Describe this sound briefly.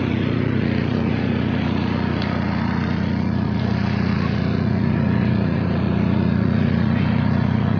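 A steady low engine hum that holds one pitch, with no change in speed.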